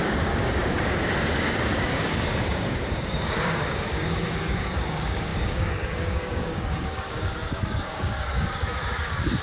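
Quadcopter fishing drone (FD1) spinning up its propellers and lifting off with a bait line slung beneath, a steady hum of several tones that comes in about halfway through. Wind on the microphone and surf run under it.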